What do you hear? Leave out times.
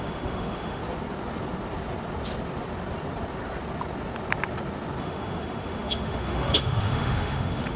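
A low rumble of background noise that swells loudly several times, with a few faint clicks.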